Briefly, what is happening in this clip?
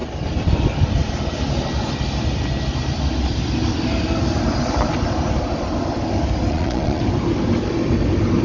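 Steady rumble of road traffic.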